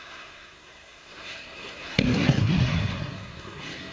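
An aikido breakfall onto tatami mats: one sharp, loud slap of the thrown partner's body hitting the mat about two seconds in, followed by about a second of duller low rumbling as the body comes down and settles.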